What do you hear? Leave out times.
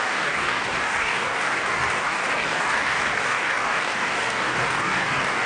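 A large concert-hall audience applauding steadily.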